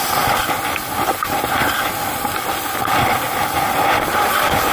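Skis sliding and crunching through snow, with ski poles planting at irregular moments, over a steady faint hiss; two sharper clicks stand out, about a second and a half and about two and a half seconds in.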